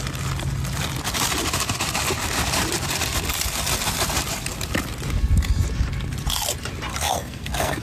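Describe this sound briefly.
Crisp kerupuk crackers crunching as several people bite into them and break them apart, with chewing.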